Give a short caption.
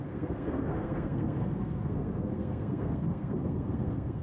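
Heavy rain hissing steadily and building.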